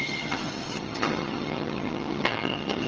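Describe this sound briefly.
Continuous snack-food fryer machine running with a steady mechanical hum.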